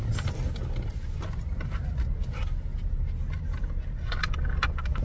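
Scattered light clicks and knocks of hands handling things in a car's cabin, with a quick cluster of sharper clicks about four and a half seconds in, over a steady low rumble.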